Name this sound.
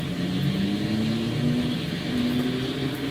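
tweezers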